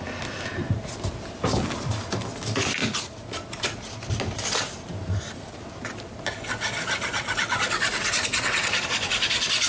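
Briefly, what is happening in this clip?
Hands handling patterned paper and card stock on a cutting mat: scattered taps and rustles.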